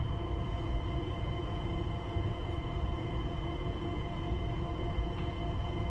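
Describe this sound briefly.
Siemens VAL 208 rubber-tyred automatic metro train running, heard from inside at the front: a steady rumble with several steady high whining tones from the drive.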